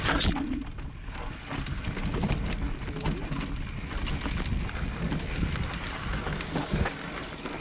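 Mountain bike rolling down a dirt forest trail: tyres crunching over dirt and roots, with the bike rattling in small clicks and knocks throughout. There is a sharp loud clack about half a second in.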